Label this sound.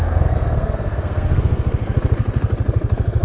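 motorcycle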